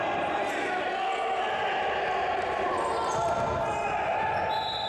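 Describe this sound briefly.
A futsal ball being kicked and bouncing on the wooden floor of a sports hall, with voices calling out across the court throughout.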